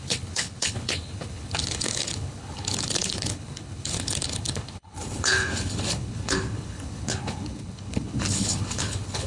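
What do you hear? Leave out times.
Plastic packet of dried papads crinkling and rustling as it is opened by hand and the brittle discs are handled.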